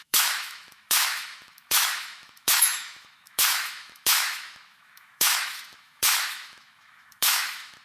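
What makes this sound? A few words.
pistol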